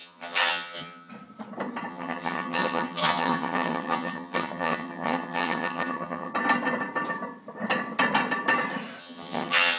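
Cast-iron weight plates clanking and rattling on a barbell during bench press reps in a steel power rack, with metallic ringing after the knocks. A sharp clank about half a second in and another near the end are the loudest.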